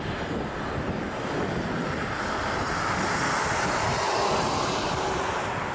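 Twin-engine jet airliner's engines running on landing, with wind buffeting the microphone. The engine noise swells in the middle and then eases off.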